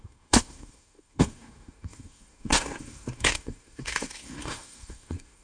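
Dry reeds and wooden poles snapping and rustling as a reed-and-pole hut is pulled apart by hand: about six sharp cracks with crackling between them.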